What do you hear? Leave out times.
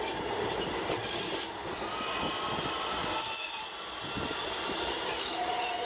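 Siemens-propelled R160B subway car heard from between two cars.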